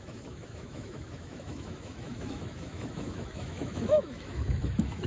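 Swan pedal boat moving across a lake: a steady low rumble of water churning and wind on the phone microphone, growing louder toward the end. Brief faint voices come about three and a half seconds in.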